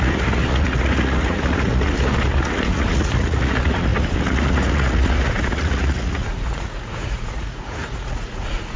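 Mountain bike rolling fast over a rough stony track: tyres crunching on loose gravel and the bike rattling, with wind buffeting the microphone. It gets quieter near the end as the tyres move onto grass.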